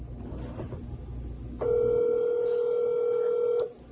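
Phone ringback tone from a smartphone on an outgoing call: one steady two-second ring starting about two seconds in and cutting off sharply, the call not yet answered.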